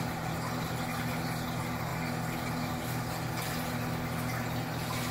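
Reef aquarium running: a steady low hum from its pumps under a faint trickling and bubbling of moving water.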